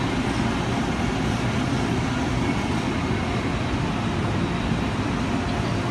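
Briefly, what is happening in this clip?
MBTA Green Line light-rail train running past close by on an underground platform: a steady, loud rumble of wheels and motors on the rails.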